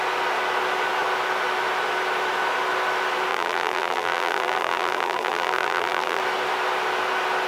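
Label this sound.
hiss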